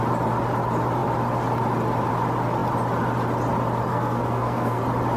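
Steady background hum: a low tone and a fainter higher tone over an even noise, unchanging, with no separate events.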